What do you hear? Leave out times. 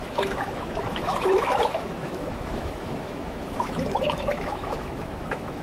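Calm sea water lapping and gurgling against shore rocks over a steady faint wash.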